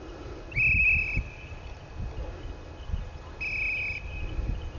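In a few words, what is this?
whistle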